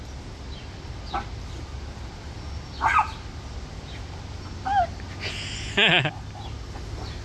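Small dog yipping and barking in short, excited calls, about four times, the loudest near the end, as it chases spray from a garden hose.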